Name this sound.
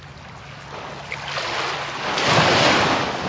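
ocean waves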